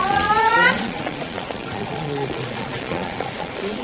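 A short, high-pitched cry that glides upward through the first second, then only faint background sounds.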